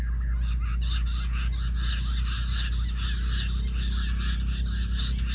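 Jungle bush quail calling: a rapid run of repeated high chirping notes, about three or four a second, building from about half a second in, over a steady low rumble.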